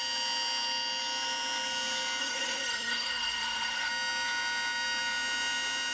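MillRight Carve King CNC router's spindle running steadily with a high whine, its ball-nose bit carving walnut.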